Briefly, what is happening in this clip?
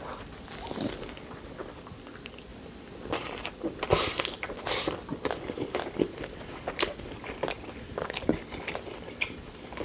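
Close-miked biting and chewing of a BBQ chicken sub with lettuce, pickle and crispy onions: a bite.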